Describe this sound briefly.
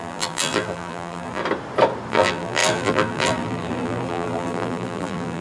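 Metal clanks and clicks, some of them briefly ringing, as a Hi-Lift jack and its mounting hardware are handled.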